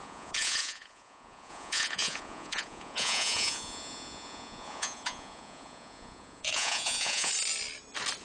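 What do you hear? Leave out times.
Handling noise from an old mantle clock's case and movement: irregular clicks, knocks and clatter of wood and metal parts.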